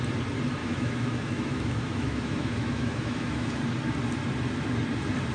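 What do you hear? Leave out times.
Oil sizzling as food deep-fries in a small enamel saucepan.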